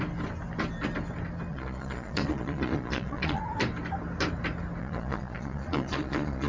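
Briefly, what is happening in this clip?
Backyard hens in a plastic coop: many irregular sharp taps and clicks as they peck and scratch, with a few soft low clucks.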